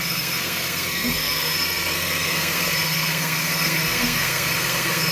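Two Trees SK1 CoreXY 3D printer running a fast print: the loud, steady sound of its stepper motors, with a low hum and a thin high whine held throughout.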